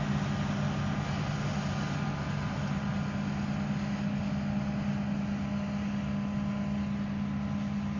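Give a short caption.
Claas Lexion 770 combine harvester running as it harvests, with a steady engine hum over a constant mechanical rush.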